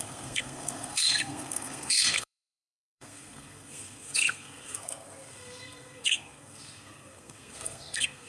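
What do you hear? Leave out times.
Budgerigars chirping and chattering, with sharp clicks among the calls.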